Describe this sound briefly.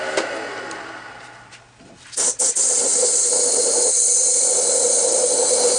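Compressed air hissing from an air-hose blow nozzle, clearing wood shavings out of the inside of a hollowed red oak vessel.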